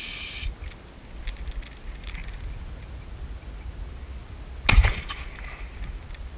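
A double-barrelled shotgun fires once, about five seconds in: a sharp crack with a short echo. A brief high steady tone opens the clip and cuts off abruptly.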